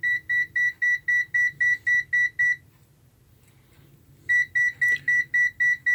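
Zoyi ZT-702S multimeter's overload alarm: a rapid high-pitched beeping, about five beeps a second, because the milliamp current range reads overload. The beeping stops about three seconds in and starts again about a second and a half later.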